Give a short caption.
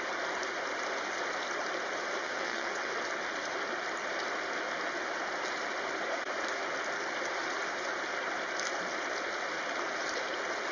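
Shallow river flowing over stones: a steady, even sound of running water.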